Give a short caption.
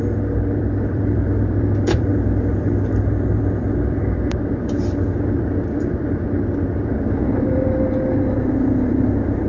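Heavy truck's diesel engine and tyre noise heard from inside the cab while driving at steady motorway speed, a continuous low rumble.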